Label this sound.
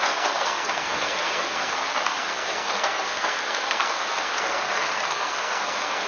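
rain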